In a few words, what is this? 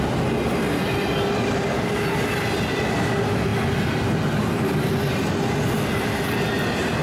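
freight train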